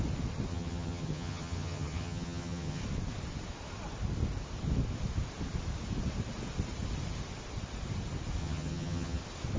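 Tall waterfall plunging into its pool: a steady rush of falling water, with uneven low buffeting of wind and spray on the microphone.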